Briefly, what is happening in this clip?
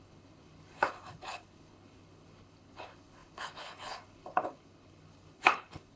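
A chef's knife cutting a pickled cucumber on a wooden cutting board, the blade knocking on the wood with each cut. The first cuts are slow and widely spaced.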